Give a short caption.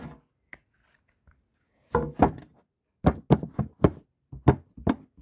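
Fidget toys being handled: a run of quick, irregular clicks and taps.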